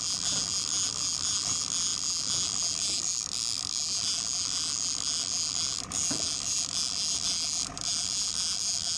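Yamaha 60 outboard motor running steadily at low speed, with a constant high hiss above its drone.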